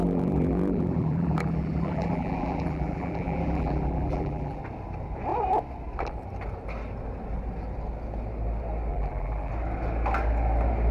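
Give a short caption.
Road traffic: a motor vehicle engine running with a low rumble.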